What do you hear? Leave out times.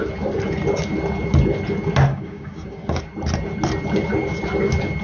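Cleaver blade scraping scales off a whole fish on a wet wooden board, a rough rasping with many small clicks.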